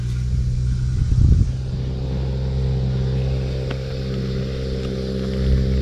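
An engine running steadily, a low hum with even overtones that grows a little stronger about one and a half seconds in, over a low rumble and a few faint ticks.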